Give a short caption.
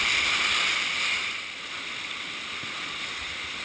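Whitewater river rapids rushing steadily around a kayak.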